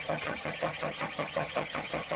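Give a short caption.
JCB Bharat Stage III diesel engine being cranked on its electric starter.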